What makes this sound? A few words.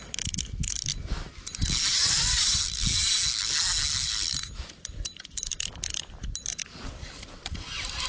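fishing reel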